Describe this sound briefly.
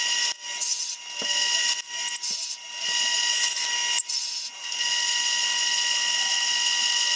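Wood lathe running as a drill bit in the tailstock bores out the centre of a spinning clear acrylic (perspex) cylinder.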